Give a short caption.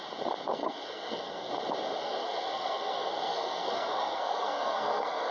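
Sea waves breaking and washing up a pebbly shore: a steady rushing surf.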